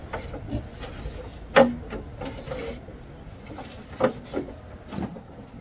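A series of irregular short knocks and clicks, the loudest about one and a half seconds in and another strong one about four seconds in, over a faint steady high-pitched hum.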